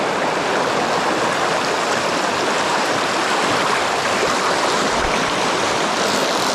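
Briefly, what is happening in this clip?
Shallow, rocky river riffle rushing steadily over stones.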